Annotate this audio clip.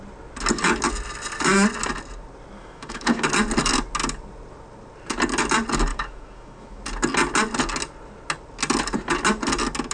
Sound effects > Objects / House appliances
GAMECas-Blue Snowball Microphone, CU Slot Machine, Antique, Lever Pulls Nicholas Judy TDC
An antique slot machine lever pulls.